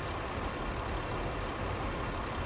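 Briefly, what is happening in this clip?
A 1950s–60s German diesel engine running.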